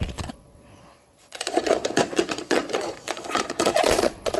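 Irregular clicking and rattling of plastic toy-blaster parts being handled. It starts about one and a half seconds in, after a short silence.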